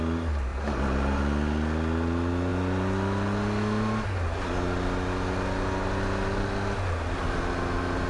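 Triumph Tiger 1200's three-cylinder engine accelerating hard through the gears. It revs up and drops in pitch at three upshifts, about a second and a half, four and seven seconds in, pulling more steadily in the higher gears.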